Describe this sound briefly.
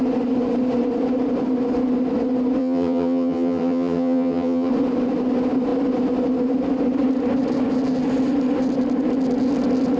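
Tokyo Metro 8000 series subway train running at speed through a tunnel, heard from inside the car.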